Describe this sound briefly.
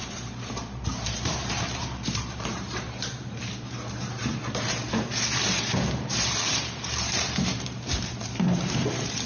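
Cardboard carton being opened with a utility knife.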